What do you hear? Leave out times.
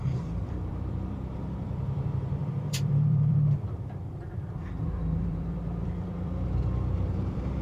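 Semi-truck engine and road noise heard inside the cab while driving.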